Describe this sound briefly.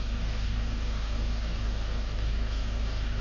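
The Hyundai H1 Starex's 2.5-litre turbo-diesel idling, a steady low hum heard inside the passenger cabin, with a few light clicks.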